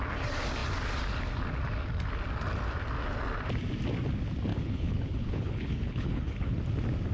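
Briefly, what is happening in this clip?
Wind buffeting the microphone of an action camera mounted on a moving mountain bike.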